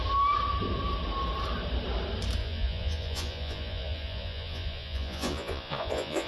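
Door window glass squeaking against its rubber channel as the pane is handled in the stripped rear door of a VW Polo 9N3: one drawn-out squeak of about two seconds, over a steady low rumble. A few light knocks and clicks follow near the end.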